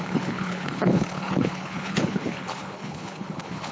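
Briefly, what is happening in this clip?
Off-road buggy's engine running and fading as the buggy drives away.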